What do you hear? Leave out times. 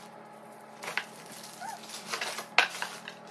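Zip-top plastic bags of hair clips crinkling and rustling as they are handled in a cardboard box, with scattered sharp clicks of small hard items knocking together.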